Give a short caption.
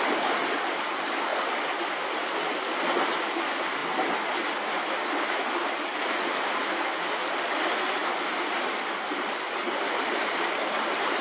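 Steady, even rushing noise of running water, with no breaks.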